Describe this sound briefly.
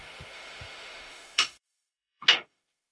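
Footsteps on a forest path.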